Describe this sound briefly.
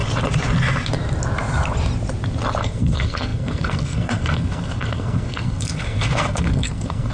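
Close-miked chewing and wet mouth sounds of a person eating spoonfuls of sauce-coated rice, with many short, sharp clicks scattered irregularly throughout.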